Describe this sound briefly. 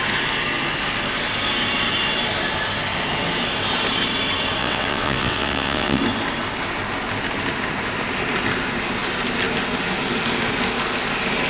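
Sound-fitted N gauge Class 321 model train running on the layout: its DCC sound decoder plays electric multiple unit running sounds through the model's small speaker, mixed with the model's wheels on the track, a steady sound that carries on after the train has gone out of sight.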